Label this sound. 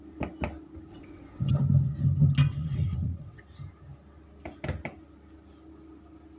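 water tap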